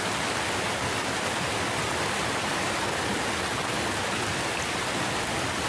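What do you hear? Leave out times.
Heavy rain falling steadily: an even, unbroken hiss with no thunder.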